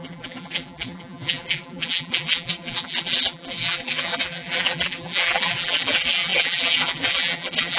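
Plastic wrapper of a hockey card pack being torn open and crinkled by hand: irregular crackling, busiest from about halfway in to near the end.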